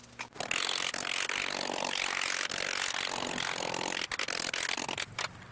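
A metal hand tool scraping and cutting through packed Petrobond molding sand in a mold. It is a rough, continuous scraping that starts about half a second in, stops briefly a few times, and eases off near the end.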